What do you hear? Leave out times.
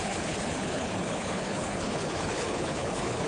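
Empty autorack freight cars rolling past on the near track: a steady, loud rumble of steel wheels on the rails.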